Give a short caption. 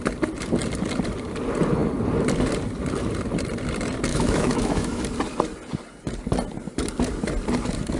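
Mountain bike riding down a dirt flow trail: tyres rolling over the dirt in a steady rumble, with many sharp rattles and knocks from the bike over bumps.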